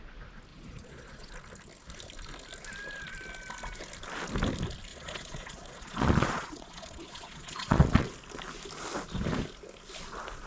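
Water pouring and splashing in several short surges.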